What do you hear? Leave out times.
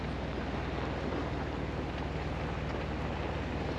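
Steady running noise of an off-road vehicle driving on a trail: an even engine drone with tyre and wind noise, no distinct events.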